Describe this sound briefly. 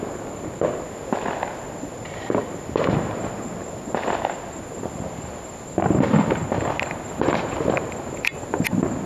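Fireworks exploding.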